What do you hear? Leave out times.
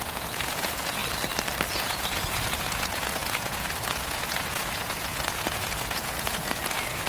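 Steady rain pattering on the taut nylon tarp overhead, a dense patter of small drop ticks.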